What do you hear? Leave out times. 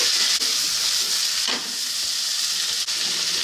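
Sliced vegetables and pork sizzling in a hot frying pan with a splash of hot water, stirred with long cooking chopsticks.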